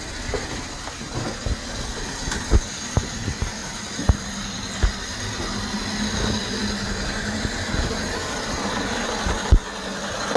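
Small electric motor of a Lionel HO-scale Burlington Northern diesel model locomotive running along the track with a steady whir, broken by a few sharp clicks, the two loudest near the end. The locomotive runs a little rough and has a little trouble.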